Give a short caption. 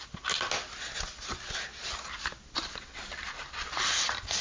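A phone box's cardboard insert and paper leaflets being handled: rustling and sliding of card and paper, broken by sharp taps and clicks.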